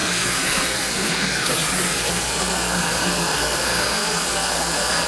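Steady rushing hiss of dental suction running during periodontal surgery.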